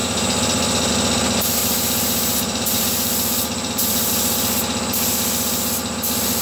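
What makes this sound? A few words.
spray gun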